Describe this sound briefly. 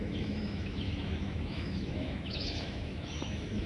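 Small birds chirping with many short, repeated high calls over a low, steady background rumble.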